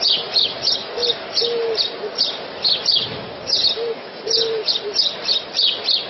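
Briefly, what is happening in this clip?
Small birds chirping, with many short high chirps coming in quick runs throughout, over a steady low hum.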